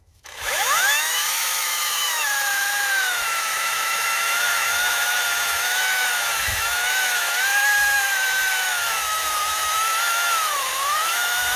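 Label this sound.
chainsaw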